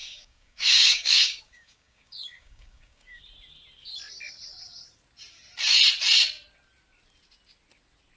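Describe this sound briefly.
Racket-tailed treepie calling.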